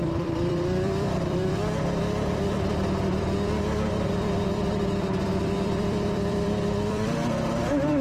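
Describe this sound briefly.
Dune vehicle engine running continuously while driving over sand, its pitch rising and falling with the throttle.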